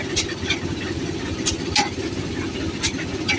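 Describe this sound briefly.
Spade and hoe blades striking and scraping wet sand and grit while digging out a stuck tractor's wheels: about eight sharp, irregular clicks and scrapes.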